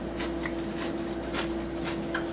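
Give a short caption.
A person chewing a mouthful of deep-fried sweet potato: faint, irregular wet clicks of the mouth, over a steady hum.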